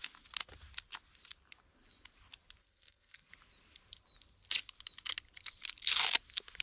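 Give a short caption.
Irregular rustling and crinkling with many scattered sharp clicks, from clothing brushing against the microphone of a camera held close to the body.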